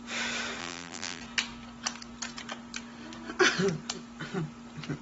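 Close-up mouth clicks and smacks of a person chewing candy, with a brief soft laugh of a few short voiced breaths about three and a half seconds in. A steady low hum runs underneath.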